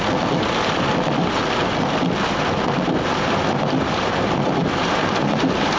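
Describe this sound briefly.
Heavy rain drumming on a moving car's roof and windscreen, heard from inside the cabin: a loud, dense, steady patter that does not let up.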